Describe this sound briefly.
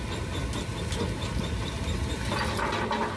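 Volvo EC145EL excavator and the tractor driving a Herbst jaw crusher running steadily, with a continual rattle of stone in the crusher.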